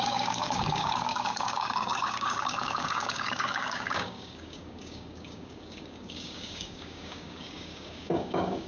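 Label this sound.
water tap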